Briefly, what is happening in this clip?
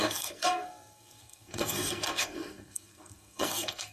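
Metal kitchenware knocking and clinking.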